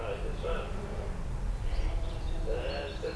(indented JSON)
{
  "title": "Jacksons Ln, Scarborough, UK - olivers mount road racing ... 2021 ...",
  "date": "2021-05-22 11:03:00",
  "description": "bob smith spring cup ... classic superbikes practice ... dpa 4060s to Mixpre3 ...",
  "latitude": "54.27",
  "longitude": "-0.41",
  "altitude": "144",
  "timezone": "Europe/London"
}